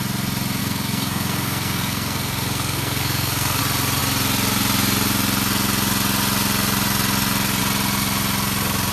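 Wheel Horse garden tractor's 9 hp single-cylinder engine running steadily under load, pulling a plough through garden soil; it gets slightly louder around the middle.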